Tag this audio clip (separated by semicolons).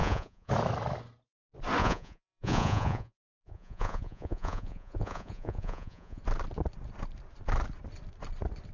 gallop; horse